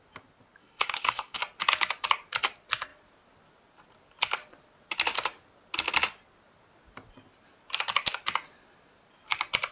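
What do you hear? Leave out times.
Mechanical keyboard typing.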